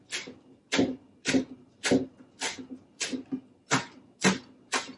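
Chef's knife chopping flat-leaf parsley on a plastic cutting board: the blade knocks on the board in a steady rhythm of just under two chops a second.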